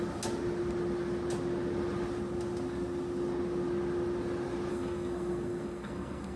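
Blower fan running with a steady, constant hum, with a few light clicks over it.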